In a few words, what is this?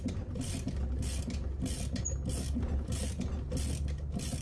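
ratchet wrench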